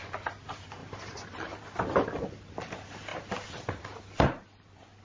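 Handling noises: a series of small knocks and rustles, ending in one sharp, loud click, after which it goes almost quiet.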